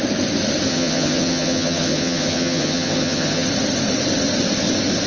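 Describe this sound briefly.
Pilatus PC-12's PT6A turboprop engine running steadily at idle, with a high turbine whine over the propeller.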